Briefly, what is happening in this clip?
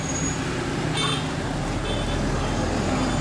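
Steady street traffic noise.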